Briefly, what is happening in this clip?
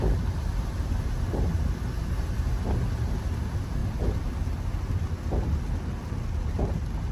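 Heavy rain drumming on a car, over the low rumble of tyres and engine heard from inside the cabin.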